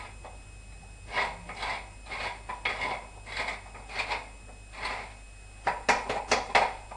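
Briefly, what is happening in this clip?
Large wooden pepper mill grinding peppercorns: short grinding strokes, one per twist. They come in three runs with pauses between, and the last run is quicker and louder.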